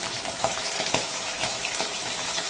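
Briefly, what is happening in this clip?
Hilsa fish shallow-frying in hot oil in a kadai: a steady crackling sizzle with a few knocks of a metal spatula against the pan.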